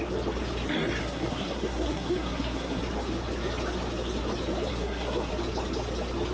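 Steady trickling of water from the aquarium filtration in a fish room, over a constant low hum, with one brief louder sound about half a second in.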